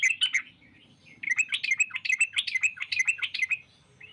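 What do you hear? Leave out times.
Female yellow-vented bulbul (trucukan) calling in repeated bursts of rapid chattering notes.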